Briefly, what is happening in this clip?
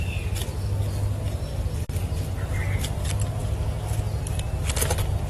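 Irregular light clicks and scratches, typical of a small striped squirrel's claws scrabbling on a plastic plant pot and dry nest twigs, with a few faint short chirps over a steady low rumble.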